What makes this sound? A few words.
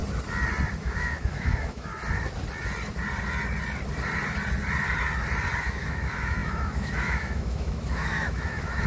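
crow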